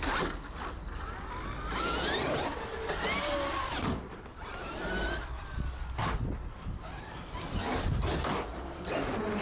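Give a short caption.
Traxxas X-Maxx RC monster truck's brushless electric motor whining up and down in pitch as it is driven hard on concrete, with several sharp knocks as it lands jumps and hits the ramps.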